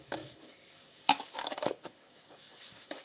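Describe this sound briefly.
AA batteries pressed into the plastic battery compartment of an automatic soap dispenser and its plastic cap fitted back on: an irregular run of small plastic clicks and taps.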